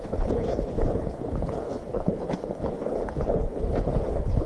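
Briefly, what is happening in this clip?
Footsteps through dry fallen leaves on a forest trail, with irregular sharp taps of trekking poles, over a low rumble on the microphone.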